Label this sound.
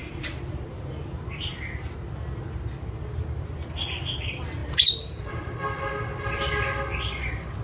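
bulbul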